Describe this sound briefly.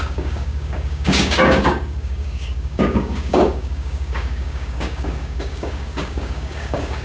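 Scattered knocks and clinks of glazed ceramic pieces being set down and shifted on a table.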